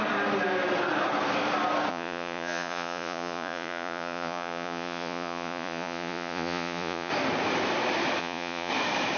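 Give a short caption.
A KTT double-deck through train running through a station platform at speed without stopping: a loud, steady rumble and rush of wheels on rails.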